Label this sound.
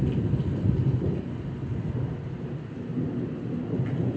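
thunder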